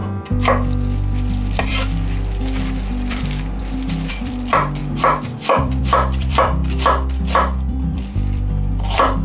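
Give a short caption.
Cleaver slicing onion on a wooden cutting board.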